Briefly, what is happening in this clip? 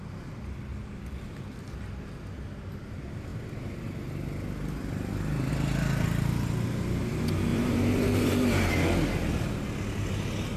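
Street traffic with a steady low engine hum.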